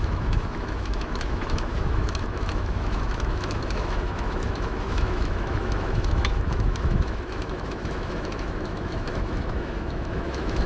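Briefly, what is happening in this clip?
Steady rolling noise of a Tern HSD electric bike riding along a paved path, with a low rumble of air on the microphone.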